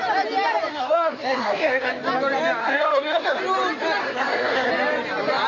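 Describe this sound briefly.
A crowd of many voices talking over one another at once, a dense, continuous babble with no single speaker standing out.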